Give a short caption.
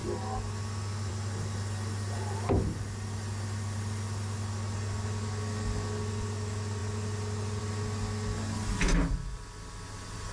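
DATRON neo+ CNC milling machine.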